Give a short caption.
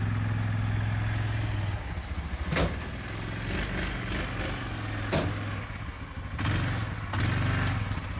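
ATV engine running, its note rising and falling with the throttle as it pulls a trailer.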